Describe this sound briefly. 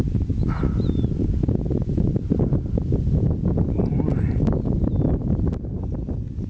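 Herd of wildebeest on the move: a dense, continuous drumming of many hooves, with a few short animal calls above it.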